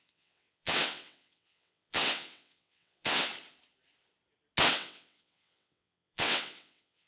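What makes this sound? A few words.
gunfire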